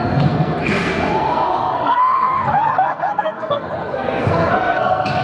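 Sounds of an indoor basketball game in an echoing sports hall: shoes squeaking on the court floor in quick chirps near the middle, a few knocks of the ball, and players calling out.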